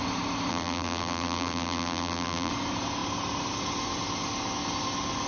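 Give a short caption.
Miller Weldmaster 112 Extreme seam welder running steadily as its welding head and pressure roller travel along a PVC fabric seam: a constant hum with a dense steady hiss.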